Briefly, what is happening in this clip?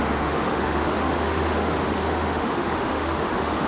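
Small sea waves breaking and washing in over shallow sand: a steady rush of surf.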